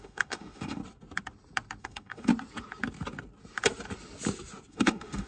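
Thin plastic base panel of a Hotpoint condenser tumble dryer clicking, creaking and knocking irregularly as it is pushed up and down by hand to flatten a cracked, popped-out section.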